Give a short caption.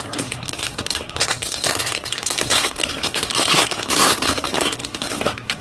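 Plastic cellophane wrapper of a Donruss football cello pack crinkling and tearing as it is pulled open by hand and the cards are slid out.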